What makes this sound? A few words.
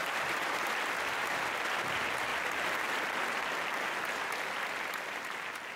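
crowd applause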